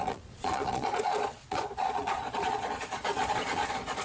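Pen writing on paper, a run of short scratching strokes with brief breaks.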